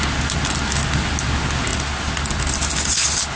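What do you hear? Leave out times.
Plastic packaging handled by hand as a photo card is worked out of it.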